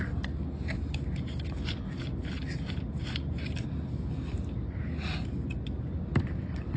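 Light scrapes and small clicks of a Gaahleri GHAC-68 trigger airbrush's metal parts being unscrewed and taken apart by hand, with a sharper click about six seconds in, over a low steady hum.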